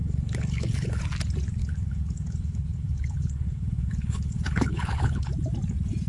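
Steady low rumble of wind on the microphone, with scattered light clicks and rustles.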